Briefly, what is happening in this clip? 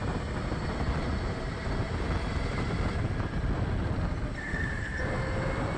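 Electric go-kart's motor whining, rising in pitch as the kart speeds up and falling as it slows, several times over, with a steady heavy rumble underneath.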